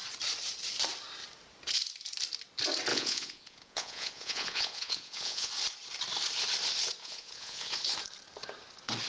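Cardboard boxes and plastic bubble wrap being handled and unpacked: irregular rustling and crinkling.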